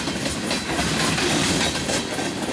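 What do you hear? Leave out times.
Freight cars of a slow-moving train rolling past close by: open hoppers, tank cars and empty well cars.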